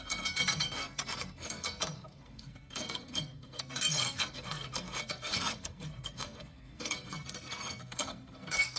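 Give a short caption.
Metal clutch parts of a Lambretta scooter handled by hand: the pressure plate is turned and pressed onto the clutch, giving irregular light metallic clicks, rubs and scrapes.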